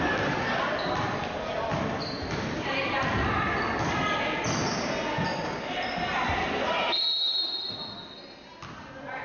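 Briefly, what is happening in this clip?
Basketball bouncing on a hardwood gym floor, with voices echoing around a large gym.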